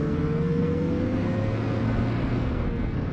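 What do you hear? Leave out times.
Snowmobile engine running while riding along a trail, its pitch rising and falling with the throttle.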